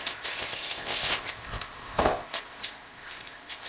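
Plastic wrapper of a tube of refrigerated cookie dough crinkling and rustling as it is peeled off the dough log, with one short louder knock about two seconds in.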